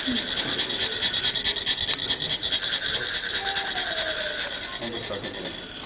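Chak-pur, the ridged metal funnel used to lay sand in a mandala, being rasped with a metal rod so that coloured sand trickles out: a fast, even rasping that starts suddenly and stops just before the end.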